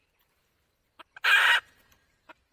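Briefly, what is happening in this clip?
Red junglefowl hen calling.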